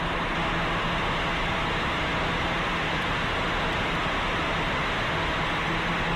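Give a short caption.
Loud, steady hiss with a low droning hum underneath, unchanging throughout. It is the audio carried over an RC helicopter's FPV video downlink and recorded on the ground DVR.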